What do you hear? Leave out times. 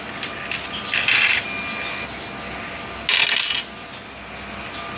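Plastic Lego robot mechanism clacking as it moves.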